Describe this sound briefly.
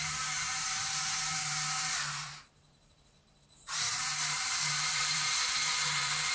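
Electric drive motors and gear train of a battery-powered LEGO Technic 6x6 truck model, whining as it drives along a table.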